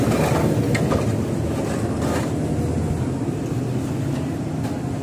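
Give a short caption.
Inverter main circuit board being worked loose and lifted out of its sheet-metal case.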